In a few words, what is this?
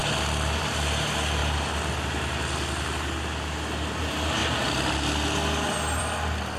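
wheel loader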